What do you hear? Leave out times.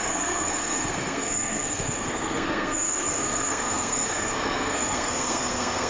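Freightliner Class 66 diesel locomotive, with its EMD two-stroke V12 engine, hauling a container train past, growing steadily louder as it approaches and goes by. High-pitched wheel squeal comes and goes over the rumble of the wagons.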